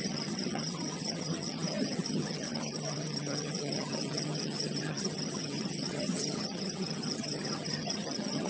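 Crickets chirping in a steady, evenly pulsing high trill, over a faint wash of open-air background noise.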